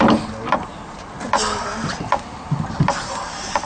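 A series of light knocks or taps, about one every second, over a low steady background, with a sharper, louder knock just after the start.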